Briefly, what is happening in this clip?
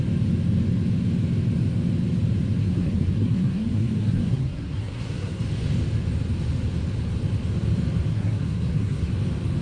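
Stroked 454 big-block Chevrolet V8 in a C3 Corvette idling steadily on a chassis dyno, a low rough drone.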